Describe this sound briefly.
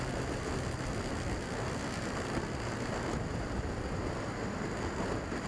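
Wind rush on a handlebar-mounted camera mixed with the engine of a Honda Rebel motorcycle cruising on a paved road, a steady even noise.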